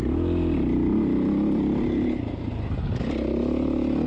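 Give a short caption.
Motocross bike engine heard from on board, revving hard and falling off again and again as the rider accelerates, shifts and rolls off the throttle, with several brief drops. Rattles from the bike over the rough track run underneath.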